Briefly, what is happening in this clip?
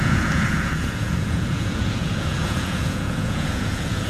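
Steady drone of diesel farm machinery at work: a John Deere tractor pulling a loaded auger grain cart across a harvested cornfield. A hissy upper layer in the noise shifts a few times while the low engine rumble holds even.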